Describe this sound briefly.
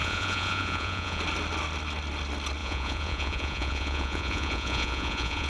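Go-kart engine running at racing speed, heard onboard over a heavy low rumble.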